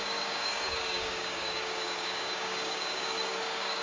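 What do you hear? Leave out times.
Bissell CleanView Swivel Pet upright vacuum running steadily on carpet.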